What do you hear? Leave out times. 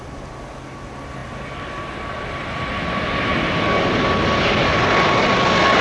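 Steady low background rumble and hum.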